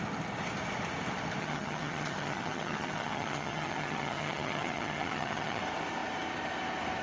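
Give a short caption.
Kubota tracked rice combine harvester running steadily while it cuts and threshes rice: an even, loud engine and machinery drone with a few steady whining tones above it. Its enlarged cutting header runs without clattering.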